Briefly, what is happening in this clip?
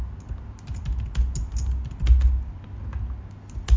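Typing on a computer keyboard: quick, irregular keystrokes, some landing with dull thumps.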